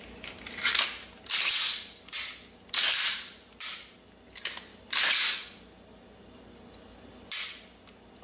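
Glock 35 pistol being racked and dry-fired by hand: repeated sharp metallic clacks of the slide running back and snapping forward, with the striker clicking, as the freshly assembled trigger is function-checked. The clacks come in quick succession, with a pause of a couple of seconds past the middle.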